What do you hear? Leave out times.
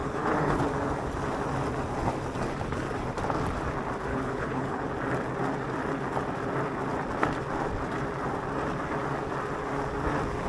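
Steady rolling noise of an electric mountain bike's tyres on a gravel road.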